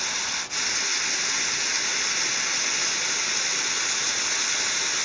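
Creek water rushing steadily at a small dam's intake, an even hiss with a brief break about half a second in.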